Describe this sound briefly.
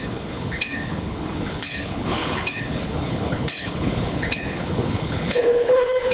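Wig wag level-crossing signal ringing.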